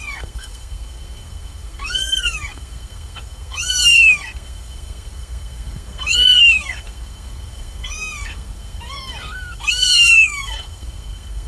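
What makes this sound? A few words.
kitten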